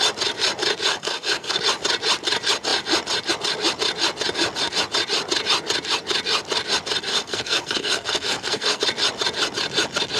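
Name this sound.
bow saw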